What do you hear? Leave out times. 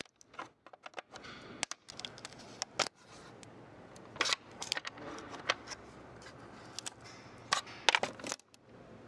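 Old rubber valve cover gasket crackling and snapping as it is picked out of its groove in the plastic valve cover, with the metal pick clicking against the cover.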